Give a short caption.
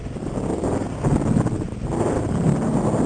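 Strong wind buffeting the microphone, a heavy rumbling that rises and falls, over surf breaking on the beach.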